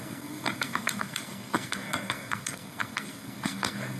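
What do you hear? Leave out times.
Keys of a MAAZ MA-991ES PLUS scientific calculator being pressed: a quick run of about a dozen light clicks as 148 + 273 is keyed in.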